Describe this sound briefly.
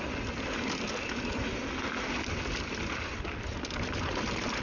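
Mountain bike riding down a rocky trail: tyres rolling and clattering over rock, with many sharp knocks and rattles from the bike.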